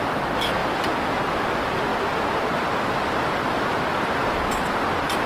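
Steady hiss with a few faint clinks of a spoon against a bowl, about half a second in and again near the end.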